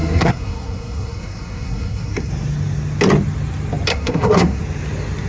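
A car engine idling with a steady low hum, with several sharp knocks and clicks over it.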